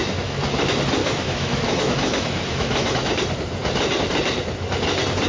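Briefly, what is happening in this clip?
Series 87 Twilight Express Mizukaze diesel-electric train passing close by: a steady low engine drone under the noise of the running train, with wheels clicking over the rail joints.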